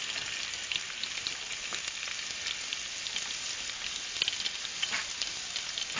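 Finely chopped garlic sizzling in a few spoonfuls of hot oil in an aluminium pot: a steady hiss with scattered small pops and crackles as the garlic is sautéed.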